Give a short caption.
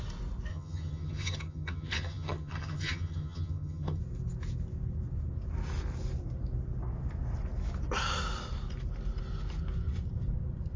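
Steel combination wrenches clinking and scraping against each other and the engine's metal fittings: scattered sharp metallic clicks over a steady low rumble.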